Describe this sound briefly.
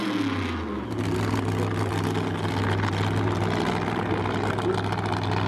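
Supercharged drag-racing Funny Car engine: revving down as a burnout ends.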